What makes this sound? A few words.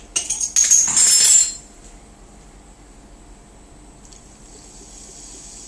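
pouring soda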